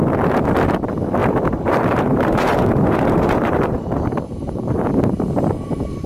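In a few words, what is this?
train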